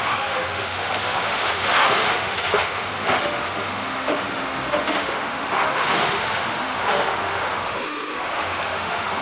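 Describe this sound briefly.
Komatsu excavator's diesel engine running steadily while it tears into a wood-framed building.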